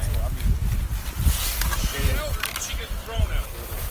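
Indistinct voices of people talking at a distance, over a steady low rumble and handling knocks on a phone microphone carried by someone walking.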